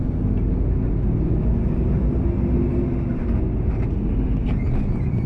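Steady interior drone of an express coach driving along a highway, heard from inside the cabin: a low engine hum mixed with road and tyre noise.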